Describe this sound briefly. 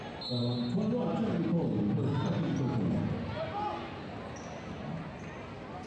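Basketball game in a gym: the ball dribbling on the hardwood floor, shoes squeaking, and spectators' voices.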